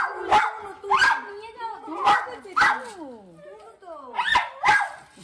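Small white dog barking repeatedly: a run of short, sharp barks, each dropping in pitch, with a pause of about a second midway before a second burst of three.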